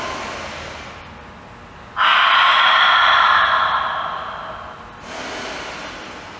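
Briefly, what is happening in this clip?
A woman breathing deeply.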